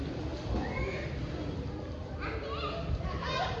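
Young children shrieking and calling out while playing in a swimming pool, with high squealing cries in the second half, over the sound of splashing water.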